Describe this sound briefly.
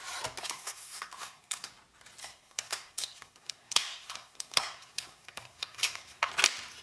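Hands handling the plastic packaging of a laptop RAM module: an irregular run of sharp clicks and taps, a few of them louder.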